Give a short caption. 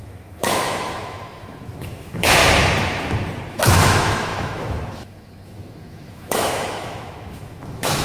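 Badminton rally.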